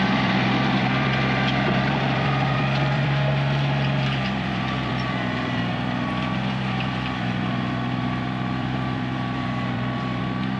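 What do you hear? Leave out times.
Compact diesel tractor engine running steadily as it pulls a box blade to grade gravel.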